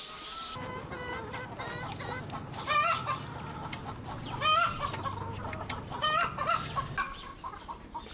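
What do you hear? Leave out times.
A flock of hens clucking and calling in short, repeated notes while foraging.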